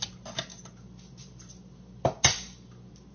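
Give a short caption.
Eggs being cracked and separated over a stainless steel bowl: light clicks and taps of eggshell.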